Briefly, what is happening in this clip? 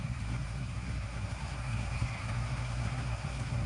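Newly installed 406 small-block Chevrolet stroker V8 idling steadily with no revving, heard close up in the engine bay, running well.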